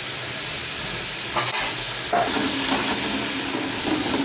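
Urad dal bondas frying in hot oil in an iron kadai, a steady sizzle, with a few sharp clinks of metal spoons against the pans, the loudest about one and a half seconds in.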